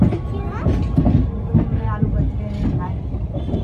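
Indian Railways passenger coach running through a rail yard: a steady rumble with irregular sharp clacks as the wheels pass over rail joints and track.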